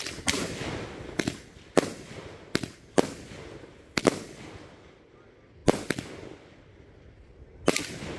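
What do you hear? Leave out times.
Raccoon City fireworks cake firing a steady string of aerial shots.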